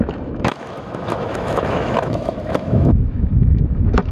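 Skateboard nollies on concrete: sharp wooden clacks of the board popping and landing, the loudest a little under a second in, with the hard wheels rolling on the concrete, louder in the second half.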